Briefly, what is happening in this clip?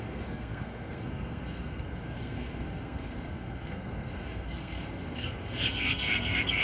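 Common myna (jalak Nias) calling.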